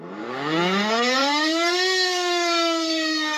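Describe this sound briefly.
Rooftop civil-defence siren starting up.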